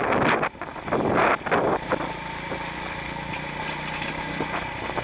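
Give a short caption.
Beta Alp 200 trail bike's single-cylinder four-stroke engine running on a rough stony track, with wind buffeting the microphone and many knocks and rattles as the bike jolts over the stones.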